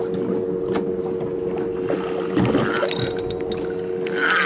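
Steady hum of a boat engine, with wind noise on the microphone. Near the end a spinning fishing reel is cranked, adding a higher, steady whirring whine.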